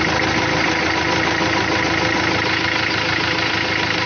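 Engine idling steadily with a fast, even clatter.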